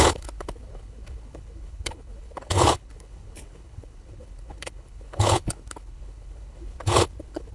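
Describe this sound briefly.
Sewing at a domestic sewing machine.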